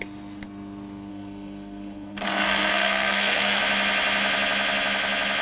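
A click, then a low steady hum; about two and a half seconds in, a loud harsh buzz starts abruptly and holds steady: a car ignition coil and contact breaker firing high-voltage sparks to light gas-filled tubes.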